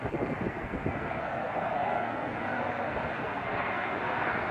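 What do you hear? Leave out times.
Airbus A350-900 airliner on final approach, its two Rolls-Royce Trent XWB turbofans running at approach power.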